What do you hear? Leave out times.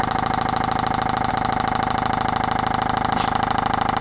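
Homemade free-piston Stirling engine running, its piston oscillating fast with a steady rapid mechanical rattle.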